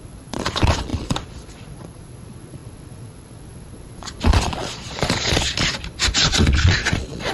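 Handling noise from a Blu-ray case: a single knock about a second in, then a few seconds of scraping, clicking and rustling as the cardboard slipcover is slid off the plastic case.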